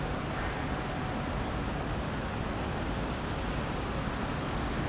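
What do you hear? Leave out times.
Steady hum of city traffic heard from high above the streets, the engines and tyres blended into one even wash of noise.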